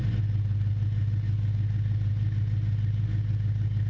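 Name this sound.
car exhaust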